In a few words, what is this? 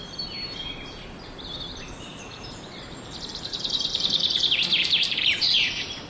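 bird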